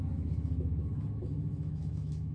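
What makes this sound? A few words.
rumble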